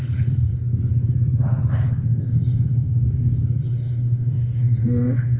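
A steady low rumble, with faint high chirps and a short pitched whine about four and a half seconds in.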